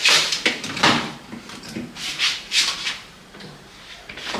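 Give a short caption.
Kitchen handling sounds while food is made.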